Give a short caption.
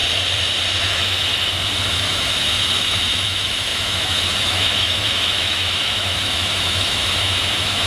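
Steady rush of airflow over a camera on the tail of a PIK-20 sailplane in gliding flight, with a low hum beneath: wind noise on the microphone, with no engine running.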